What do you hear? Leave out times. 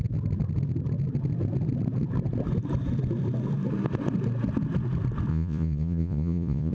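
Steady low underwater rumble heard through an underwater camera.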